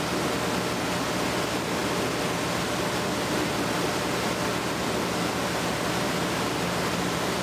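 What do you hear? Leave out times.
Motorboat under way: a steady engine drone under loud rushing wind and water noise on the microphone.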